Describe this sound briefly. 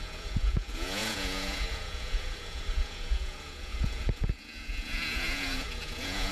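KTM dirt bike engine revving hard as it is ridden along a rough woods trail. The revs climb and drop again and again with the throttle and gear changes, and sharp knocks and clatter come from the bike crossing the rough ground.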